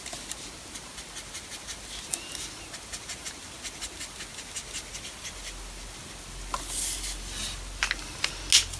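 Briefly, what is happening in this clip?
Alcohol marker tip scratching lightly over a small piece of die-cut card.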